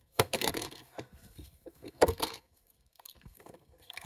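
A small die-cast toy car splashes into a plastic tub of water about half a second in, and a second splash follows about two seconds in. Softer sloshing of a hand moving through the water comes near the end.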